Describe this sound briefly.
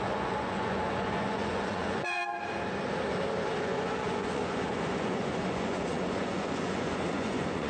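Freight train of tank wagons rolling past behind an electric locomotive: a steady loud rumble of wheels on the rails.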